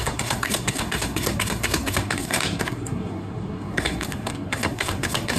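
A tarot deck being shuffled by hand: a quick run of card flicks and clicks for about three seconds, a short pause, then a few more near the end.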